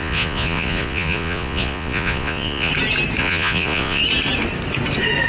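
A string of irregular sharp clicks and crackles, with faint indistinct voices of a small crowd in the second half.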